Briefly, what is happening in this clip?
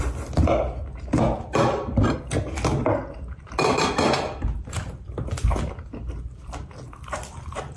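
Dishes and cutlery clattering during a meal.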